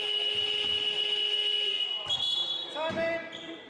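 Sports-hall scoreboard buzzer sounding one long, steady, high-pitched tone for about two seconds. Voices call out near the end.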